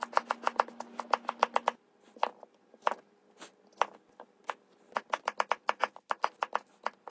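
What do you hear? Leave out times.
Chef's knife chopping peeled potatoes on a plastic cutting board.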